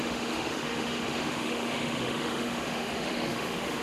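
Scania K230UB city bus's diesel engine idling at the kerb with a steady hum.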